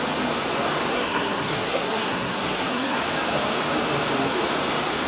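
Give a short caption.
Collating and wrapping machinery running: a steady, even rushing noise with no distinct rhythm or clicks.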